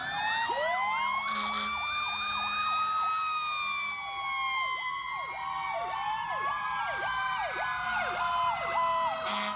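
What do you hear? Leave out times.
Several emergency-vehicle sirens sounding at once from passing fire trucks and an ambulance: slow rising and falling wails overlap throughout.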